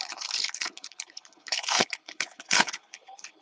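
A Gypsy Queen baseball card pack wrapper being torn open and crumpled by hand: a run of sharp crackling for about three seconds, loudest near one and a half and two and a half seconds in.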